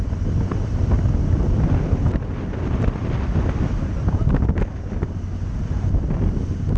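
Wind rush on the microphone of a camera mounted on a moving motorcycle, with the KTM 1290 Super Adventure's V-twin engine running steadily underneath.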